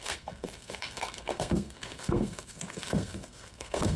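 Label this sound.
plastic wrap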